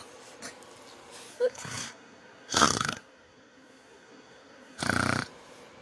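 Small white dog close to the microphone giving four short, noisy snorting huffs a second or two apart, the two later ones loudest.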